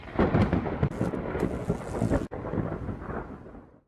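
A loud, rumbling noise with sharp crackles. It drops out abruptly about two and a half seconds in, comes back quieter and fades away near the end.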